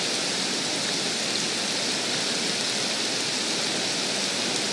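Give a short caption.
Steady rain falling on a lake and grass: an even hiss.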